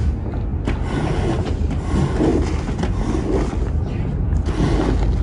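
A shovel-style scraper blade dragged in repeated strokes over a soaked, sudsy rug, pushing off foamy dirty water with a wet scraping and squelching sound.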